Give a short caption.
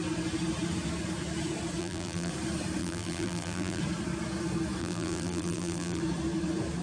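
Boeing 787 airliner's twin turbofan engines running at low thrust as it taxis along a wet runway: a steady rumble with a constant droning tone.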